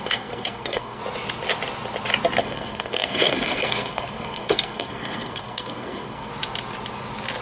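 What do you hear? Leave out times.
Stiff cardstock being handled: scattered small clicks, taps and rustles as die-cut paper layers are opened out and tucked into their tabs, over a faint low hum.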